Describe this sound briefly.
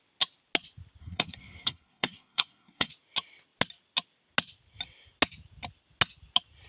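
Hand hammer striking a steel chisel on a stone slab.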